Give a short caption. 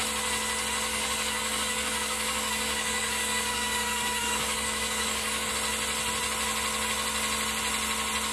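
Tow truck engine running steadily with an even hum, powering the winch that draws a snow-stuck car in on its chain.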